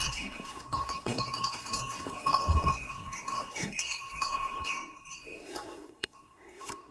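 Livestock calling, over a pattern of steady high ringing tones that keep starting and stopping.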